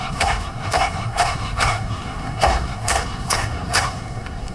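Chef's knife chopping cilantro on a wooden cutting board: a steady run of knocks, about two to three a second, that stops about four seconds in.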